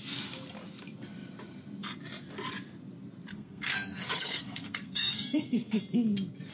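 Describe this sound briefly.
Hot forged steel being cooled in water.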